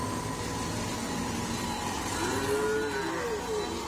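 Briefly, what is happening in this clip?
Street traffic on a wet, flooded road in rain: auto-rickshaw and car engines running, with tyres swishing through water under a steady rain hiss.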